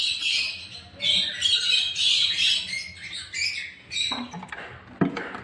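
Many caged small parrots chattering and squawking in rapid, high-pitched bursts, with a single knock near the end.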